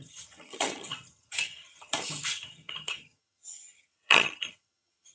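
Rolling pin working roti dough on a round wooden board (chakla): irregular rubbing strokes and knocks, with one louder knock about four seconds in.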